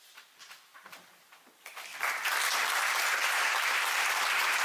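Audience applause: a few scattered claps, then the whole audience breaks into loud, steady clapping about two seconds in.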